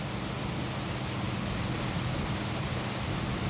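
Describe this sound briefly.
Steady rushing of wind and lake water at the shore.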